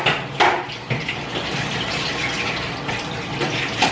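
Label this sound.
kitchen sink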